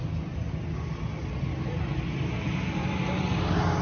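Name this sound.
truck engine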